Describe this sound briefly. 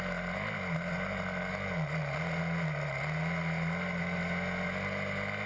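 Yamaha YZ250F dirt bike's single-cylinder four-stroke engine heard up close while trail riding. Its pitch rises and falls as the throttle opens and closes.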